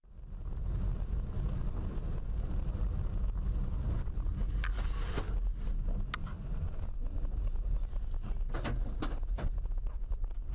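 Cabin sound of a moving car picked up by a dashcam: a steady low rumble of road and engine noise that starts abruptly, with several sharp knocks or clicks from about four and a half seconds in.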